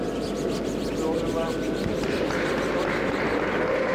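Curling brooms sweeping the ice in front of a sliding granite curling stone: faint, rapid brushing strokes over a hiss, with a faint shouted call from a player about a second in.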